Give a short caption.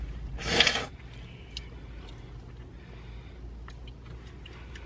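Low steady hum inside a parked car's cabin, with a few faint light clicks.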